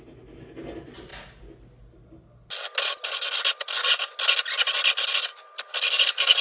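A hand hacksaw cuts through a metal part in quick back-and-forth rasping strokes, sawing a clearance slot by hand in place of milling it. Only a faint hum comes before the sawing starts abruptly about two and a half seconds in.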